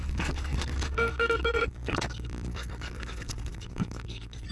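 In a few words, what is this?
metal detector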